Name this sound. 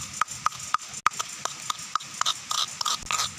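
pounding stone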